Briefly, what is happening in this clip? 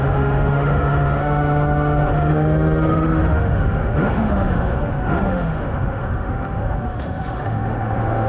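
Lambretta TargaTwin 275cc scooter's twin-cylinder two-stroke engine running under way.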